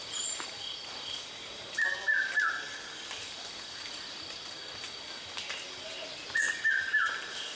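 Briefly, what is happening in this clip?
Forest birds calling.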